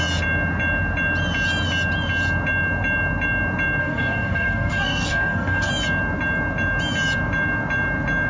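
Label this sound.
crossing bell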